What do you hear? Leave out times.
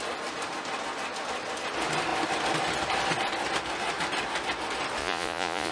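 Lionel O27-gauge model trains running on three-rail track, a steady whir of their motors and wheels on the rails.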